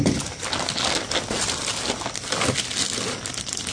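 Packaging crinkling and crackling in irregular bursts as a wrapped packet of gummy candy is handled and opened. There is a short low thump right at the start.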